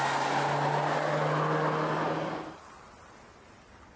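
Mini Cooper convertible's four-cylinder petrol engine running steadily as the car drives by on a mountain road, its note rising slightly, over a broad rush of road and wind noise. The sound cuts off abruptly about two-thirds of the way through, leaving only a faint hiss.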